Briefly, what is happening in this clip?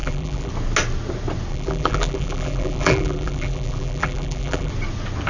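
Gears and kicker lever of a Grundig radiogram's record-changer mechanism, turned by hand, giving faint irregular metallic clicks and ticks.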